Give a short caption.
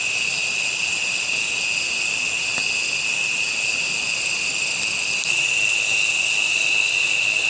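Steady chorus of night insects, chiefly crickets, as a continuous high-pitched trill.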